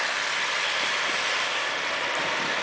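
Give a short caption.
Diesel engines of large John Deere four-wheel-drive tractors running steadily and loud, with the pitch rising and falling now and then as they rev.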